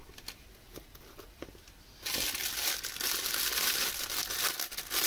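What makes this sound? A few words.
plastic bag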